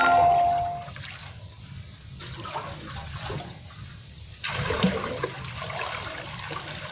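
A metal bowl rings briefly as it is knocked at the start. Then water with soaking cattle-feed pellets is scooped and poured from the bowl into plastic basins, splashing, louder from about halfway through.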